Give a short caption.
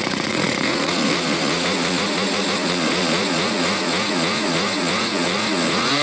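OS FS-40s four-stroke glow model engine, bored out and tuned, running at high speed on a dyno test stand.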